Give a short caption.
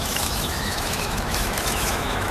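Dry fallen leaves and forest litter rustling and crackling as a hand digs around and pulls porcini mushrooms from the ground, with short bird chirps at intervals.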